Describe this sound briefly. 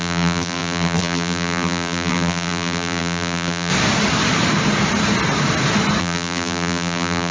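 Many roll-fed plastic-film printing machines running together: a steady mechanical din with a low hum and a faint high whine.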